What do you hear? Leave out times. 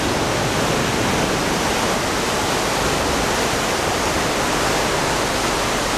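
Water pouring through a river weir: a steady, dense rush of churning white water.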